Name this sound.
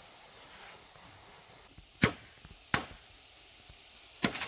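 chopping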